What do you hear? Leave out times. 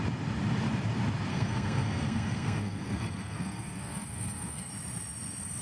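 Freight train wagons rolling past close by: a heavy rumble with a steady clatter of wheels over rail joints.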